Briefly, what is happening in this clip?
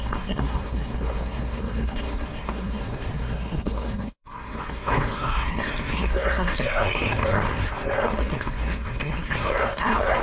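Crickets chirping in a fast, steady trill.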